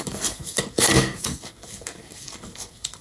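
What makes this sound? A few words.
packaging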